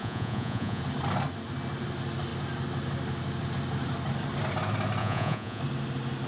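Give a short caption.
A ship's engine running steadily with a deep hum that shifts slightly in pitch now and then.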